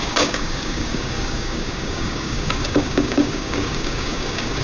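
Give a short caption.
A border collie puppy scrambling after a tug toy on a hard tiled floor.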